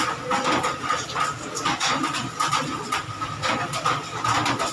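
Cloth rag rubbing and scrubbing inside the cylinder bores of a bare engine block, in irregular short strokes a few times a second, over a steady background whine.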